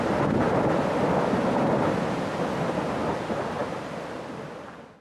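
Lava fountain erupting from a vent into a lava lake: a steady rushing, spattering noise that fades away near the end.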